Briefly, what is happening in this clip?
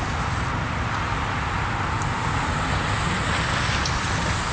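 A pack of racing road bikes sweeping past close by: a steady rushing of tyres on asphalt and moving air with a low rumble.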